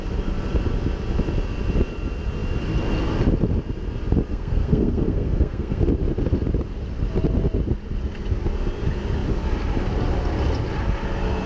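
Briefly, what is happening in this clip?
Mazda MX-5 race car's four-cylinder engine heard from onboard at racing speed, its pitch climbing and falling as it is driven through the gears, over heavy rumble and wind buffeting.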